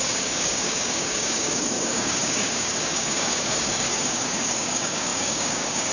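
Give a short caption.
Corn sheller running with the tractor that powers it, a steady, dense mechanical noise with shelled corn moving through the machine.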